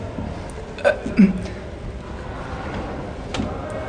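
A person's voice: two short non-word vocal sounds about a second in, the second dropping in pitch, then a faint click near the end, over low room tone.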